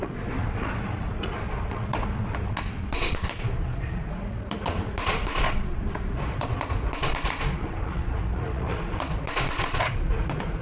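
Irregular metal clinks and short scrapes as small metal parts are fitted by hand into the cover of an electric-bike hub motor, ahead of tightening its screws.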